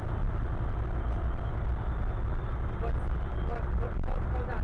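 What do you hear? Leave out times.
Bus engine and road noise heard from inside the passenger cabin: a loud, continuous low rumble, with voices underneath.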